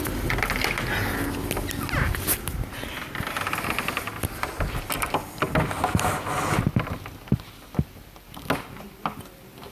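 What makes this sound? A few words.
movement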